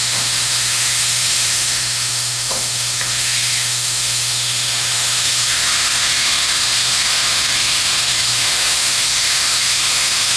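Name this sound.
frying food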